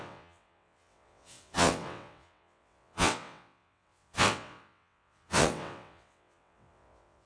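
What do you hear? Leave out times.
AR-15 rifle fired semi-automatically.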